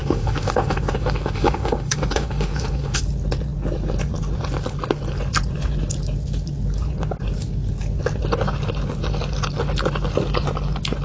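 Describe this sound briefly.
Close-miked chewing and crunching of chicken feet curry with rice eaten by hand, with wet squishing as fingers mix the rice and curry.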